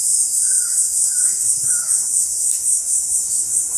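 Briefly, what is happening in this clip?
A steady, high-pitched insect trill, with short chirps at a lower pitch coming through several times.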